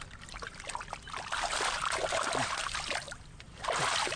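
Hands groping and digging in shallow muddy water, splashing and trickling, with two louder spells of splashing.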